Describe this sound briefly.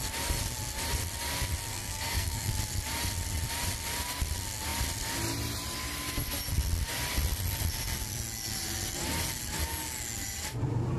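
Electric angle grinder grinding a steel part clamped in a vise.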